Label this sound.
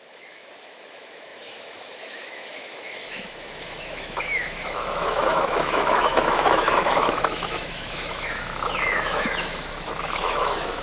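RC truck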